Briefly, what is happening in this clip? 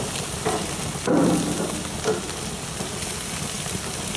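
Atlantic salmon steaks sizzling on a barbecue grill, a steady hiss, with scattered clicks and scrapes of metal tongs and a spatula on the grate.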